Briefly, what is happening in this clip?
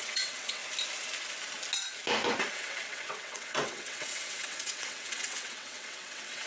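Beaten egg sizzling in a hot nonstick frying pan for a Korean rolled omelette. Utensils tap sharply against the pan now and then.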